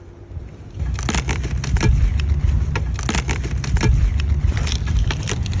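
Dry grass and leafy plants crunching and rustling in irregular sharp crackles, starting about a second in.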